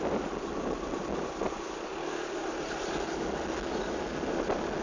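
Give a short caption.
Wind buffeting a phone's microphone while riding along a street, with a vehicle engine running underneath.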